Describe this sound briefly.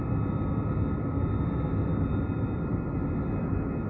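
Jet airliner cabin noise in flight shortly after take-off: the engines running and air rushing past the fuselage, a steady low rumble with a faint high whine above it.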